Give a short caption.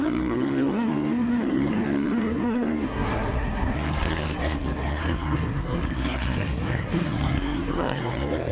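Motocross bike engine racing hard, revs climbing and dropping again and again as the rider works through the gears and backs off for corners, heard close up from a camera mounted on the bike.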